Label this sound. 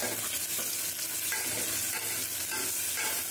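frying onions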